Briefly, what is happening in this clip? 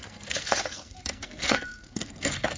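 Long-handled shovel digging and scraping into loose gravel.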